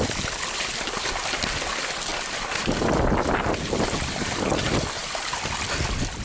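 Mountain bike ridden over a muddy track: wind buffeting the microphone, with the tyres splashing through standing water and rattling over stones. It is loudest about two and a half seconds in, as the bike ploughs through a long puddle, and eases off near the end.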